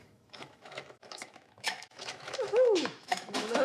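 Ice cubes clattering and clinking as they are dropped by hand into a stainless-steel cocktail shaker tin, an irregular run of sharp clicks and knocks.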